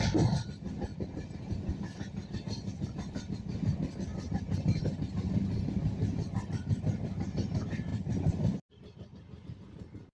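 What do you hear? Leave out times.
Running train heard from on board.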